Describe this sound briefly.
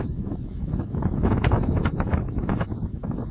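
Strong wind buffeting the microphone.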